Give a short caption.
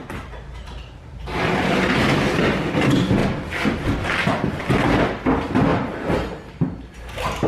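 Large cardboard shipping box being handled and folded open: rustling and scraping of cardboard with several sharp knocks and thumps.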